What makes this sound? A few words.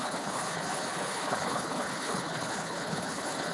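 helicopter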